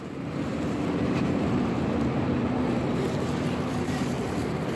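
Motor vehicle engine in street traffic, growing louder over the first second, then holding a steady low hum for a few seconds.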